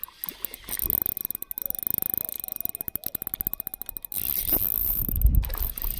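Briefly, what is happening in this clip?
Daiwa TD Black MQ spinning reel cranked fast.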